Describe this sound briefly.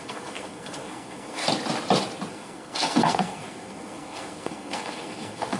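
Boston terrier puppies' paws tapping and pattering on a hardwood floor as they jostle around their food bowls.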